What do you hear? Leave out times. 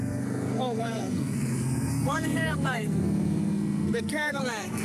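Road traffic at an intersection: car engines running as vehicles pass close by.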